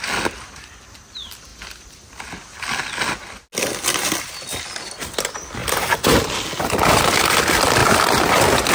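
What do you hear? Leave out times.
Cabbage leaves rustling and snapping as heads are handled and harvested by hand, in repeated bursts with sharp clicks.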